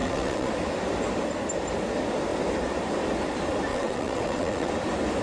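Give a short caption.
Long freight train of double-deck car-carrier wagons rolling past: a steady rumble and clatter of wheels on rail.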